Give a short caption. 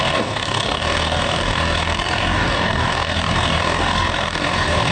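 Belarus MTZ-82 tractor's four-cylinder diesel engine running steadily under load as it pulls a mounted plough through frozen ground.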